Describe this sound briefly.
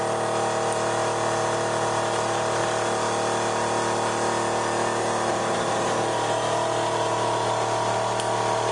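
Electric drive motor running steadily with a car alternator coupled to it, a constant mechanical hum with several fixed tones over a whirring hiss.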